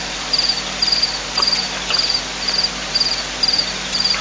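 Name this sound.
cricket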